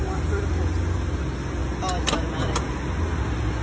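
Low, steady rumble of a taxi idling at the curb, with a few sharp clicks about two seconds in and faint voices.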